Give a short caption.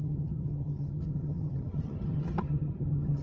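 Car interior noise while riding: a steady low rumble of engine and road heard inside the cabin, with a few faint clicks and rustles.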